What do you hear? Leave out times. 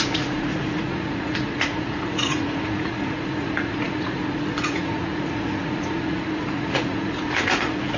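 Snack bag of white cheddar popcorn crinkling as a hand reaches in.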